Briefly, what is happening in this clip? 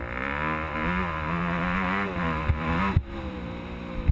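Yamaha YZ250F four-stroke single-cylinder motocross engine revving hard and easing off over and over as it is ridden round a dirt track, its pitch climbing and falling with each stretch. A few sharp knocks come through now and then.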